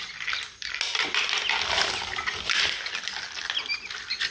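Hands rummaging among newly hatched Brahma chicks in a plastic crate, with dry eggshells crackling and rustling as the empty shells are picked out. A few faint chick peeps are heard in the second half.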